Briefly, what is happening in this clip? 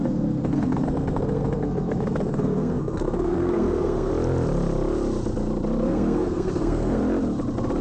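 Dirt bike engine coming to life abruptly and running as the bike is ridden over a rough trail, revs rising and falling with the throttle.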